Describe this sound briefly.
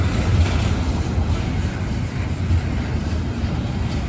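Double-stack intermodal freight train rolling past.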